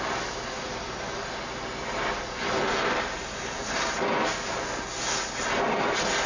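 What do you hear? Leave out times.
Oxy-acetylene torch with a rosebud heating tip hissing steadily as it heats a steel bar red hot for silver soldering.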